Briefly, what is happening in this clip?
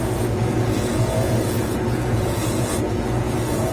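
Lathe running with a hand-held turning tool cutting a spinning resin pen blank: a steady motor hum under a continuous scraping cut.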